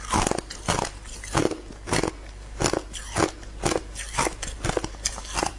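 Hard clear ice being bitten and chewed, cracking and crunching between the teeth in repeated sharp crunches, about two a second.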